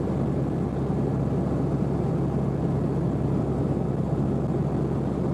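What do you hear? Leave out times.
Helicopter in flight, heard from inside the cabin: the engine and rotors run with a loud, steady drone and a low hum.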